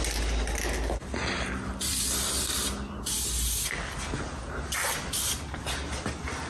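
Aerosol spray-paint can hissing in several short bursts as lettering is sprayed onto a pickup's bed panel.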